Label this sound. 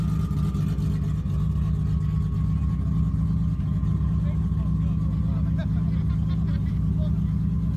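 car engine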